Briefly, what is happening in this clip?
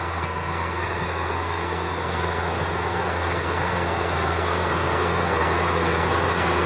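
Kubota M6040SU tractor's four-cylinder diesel engine running steadily under load while plowing.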